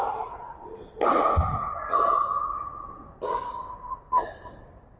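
Pickleball rally: paddles pop the hollow plastic ball about once a second, five hits in all, each ringing on in the gym's echo. A low thud comes about one and a half seconds in.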